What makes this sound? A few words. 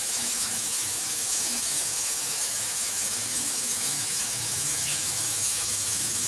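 shower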